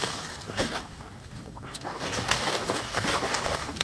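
Hooked redfish (red drum) thrashing at the surface right beside a kayak, splashing water in irregular bursts; the splashing dies down about a second in, then picks up again.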